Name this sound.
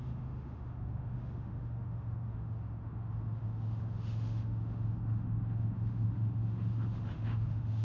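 paramotor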